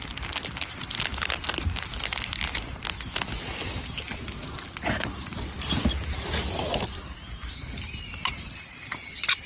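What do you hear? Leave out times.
Plastic food packaging crinkling and rustling while food is handled into a stainless steel camp cup.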